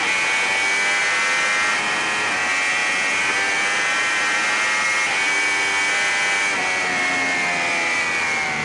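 Sportbike engine at high revs under hard acceleration, shifting up through the gears several times, with a steady rush of wind noise over the onboard camera's microphone at high speed. Near the end the engine note begins to drop.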